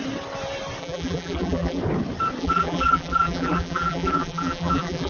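Volvo hydraulic excavator's diesel engine running under load with a steady drone. About two seconds in, a warning beeper sounds about nine times, roughly three beeps a second, then stops.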